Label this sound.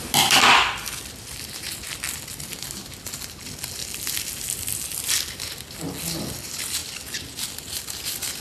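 balloon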